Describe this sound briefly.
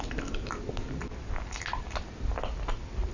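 Close-up eating sounds: biting into and chewing a breadcrumb-coated fried cheese corn dog, with crisp crunches of the crust and wet chewing, repeated throughout.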